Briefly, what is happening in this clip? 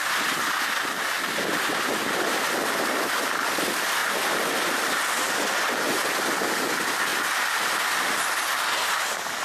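Steady rushing hiss of skis sliding over packed snow, mixed with wind buffeting the microphone as the camera moves downhill.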